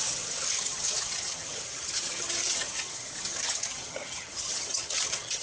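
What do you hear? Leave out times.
Paper stencil sheets being handled and pressed onto a board: rustling and crackling paper with scattered sharp ticks.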